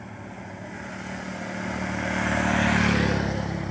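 A motor vehicle driving past on the road: engine and tyre noise growing steadily louder to a peak about three seconds in, then fading.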